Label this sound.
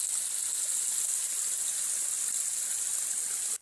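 stream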